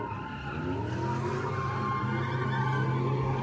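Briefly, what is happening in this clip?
Car spinning donuts, its engine revving up and down in quick repeated surges while the rear tyres squeal without letup.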